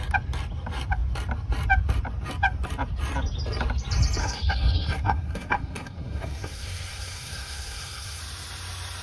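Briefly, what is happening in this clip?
Hand plane shaving a spruce oar shaft, knocking the corners off the eight-sided shaft to round it.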